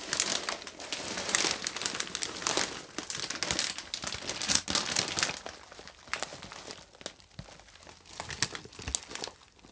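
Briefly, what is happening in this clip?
Plastic bag of Unicharm Deo-Toilet cat litter crinkling as it is lifted and handled.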